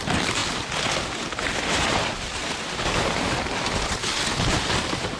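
Dry, dead corn leaves and stalks rustling and crackling against each other and the camera as someone pushes through the rows of a mature cornfield. The noise is continuous, with many small sharp crackles.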